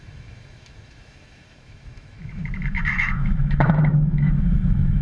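Wind on the microphone and sea water rushing and spraying along the hull of a racing sailing yacht under way, faint at first and much louder from about halfway, with irregular hissing surges of spray.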